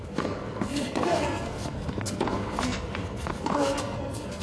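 Tennis rally: sharp racket-on-ball strikes about every second and a quarter, with softer knocks between them, echoing in an indoor hall.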